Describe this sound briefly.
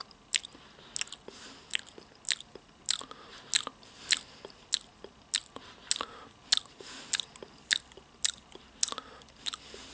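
Close-up ASMR mouth sounds.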